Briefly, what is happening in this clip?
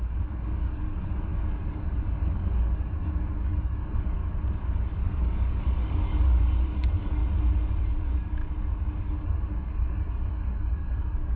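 Motorcycle on the move: a steady engine hum over a heavy low rumble.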